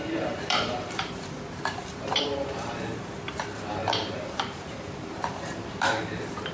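Light, irregular taps and clicks of hands and a wooden rolling pin against a round steel rolling board while dough is shaped for rolling. There are about ten of them, and the sharpest comes about six seconds in.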